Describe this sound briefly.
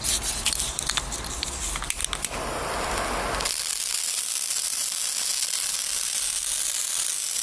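A sparkler is drawn out of its paper package with rustling and a few sharp clicks.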